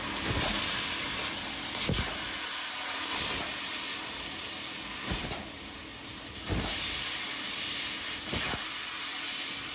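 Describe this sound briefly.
500 W fiber laser cutting head cutting thin spring steel.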